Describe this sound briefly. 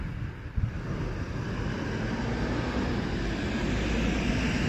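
Steady outdoor wind noise and low rumble.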